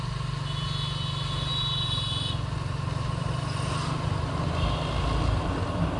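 Motorcycle engine running steadily under way, heard from the bike itself with road and wind noise. A high steady tone sounds for about two seconds starting about half a second in, and again faintly near the end.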